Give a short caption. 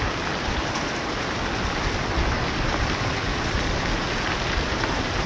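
Thin waterfall spraying and splashing down a rock face: a steady rush of falling water.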